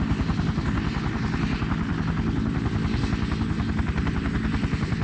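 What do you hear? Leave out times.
Helicopter heard from inside the cockpit: the rapid, steady beat of the rotor blades over the engine's noise, with a thin high whine.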